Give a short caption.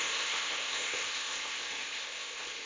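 Parboiled chicken drumsticks deep frying in hot oil in a steel wok: a loud, dense sizzle, strongest as the batch goes in and slowly dying down. There are a few light knocks of the wire spider strainer against the wok as the pieces are stirred.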